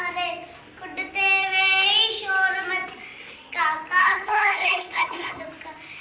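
A young girl singing a Sindhi nursery rhyme on her own, with no accompaniment, in short phrases with some notes held.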